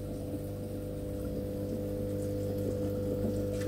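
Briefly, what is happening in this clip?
Home aquarium running: a steady low hum with faint bubbling and trickling water from an air-driven sponge filter.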